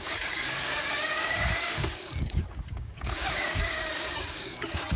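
Electric assist motor of a dog-powered bike whining as it kicks in to help the pedals: a steady high whine over a rushing noise that runs about two seconds, drops out for about a second, then comes back for another two seconds.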